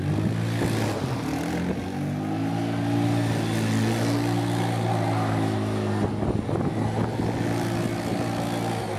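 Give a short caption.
Small ATV engine running and revving up and down over and over as the quad is ridden round in circles, its pitch rising and falling with each burst of throttle.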